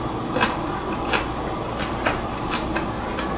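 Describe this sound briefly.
Chopsticks clicking and clinking now and then against ceramic bowls and plates while eating.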